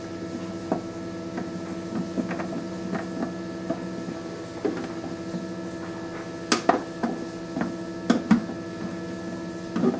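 Nurture Right 360 egg incubator running with a steady hum, under a dozen or so light plastic clicks and taps as its clear dome lid is handled and pressed into place, the clicks coming more often in the second half.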